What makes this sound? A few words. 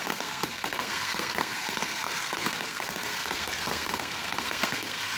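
fireworks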